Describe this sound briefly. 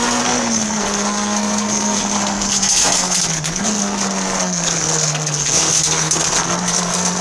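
Peugeot 106 rally car's engine at full effort, heard inside the cabin.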